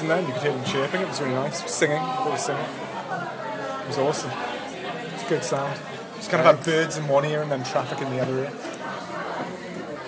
Sonic Memories, interview series. Asking people memories about sound.
Tyne and Wear, UK